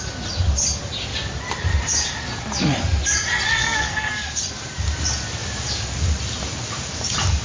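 A rooster crowing faintly, one drawn-out crow about one and a half to three and a half seconds in.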